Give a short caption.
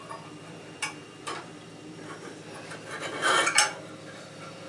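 Scattered clinks and knocks of hard metal and stone objects being handled and set down.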